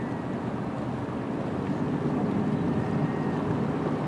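Passenger boat's engine running steadily under way, a continuous low drone mixed with the wash of water along the hull.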